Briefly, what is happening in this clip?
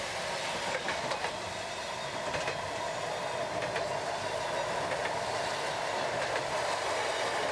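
Freight train's double-stacked container and car-carrier wagons rolling past: steel wheels on the rails making a steady loud rumble and clatter.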